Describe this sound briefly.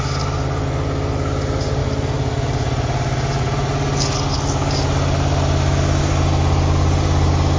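Honda VFR800 VTEC's 782 cc V4 engine idling steadily while it warms up after a cold start.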